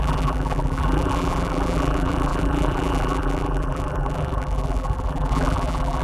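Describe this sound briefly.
Royal Enfield Himalayan's single-cylinder engine running while the bike is ridden along a road, heard from the handlebars, its note rising and falling a little with the throttle.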